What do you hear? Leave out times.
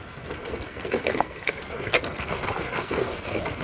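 Wind buffeting the microphone over open water, with choppy splashing as sharks thrash and bite at a bonito held at the surface.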